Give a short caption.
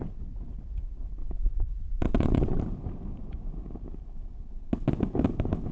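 Daytime fireworks salute.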